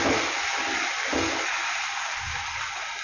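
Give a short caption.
Chopped onions and tomatoes sizzling in hot oil in a kadai while being stirred with a wooden spatula.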